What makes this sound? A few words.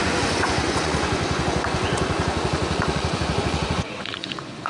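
motorcycle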